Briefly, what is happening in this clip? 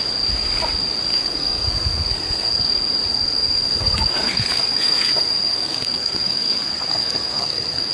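Hooked fish thrashing and splashing at the water's surface as it is fought on a pole, in several bouts.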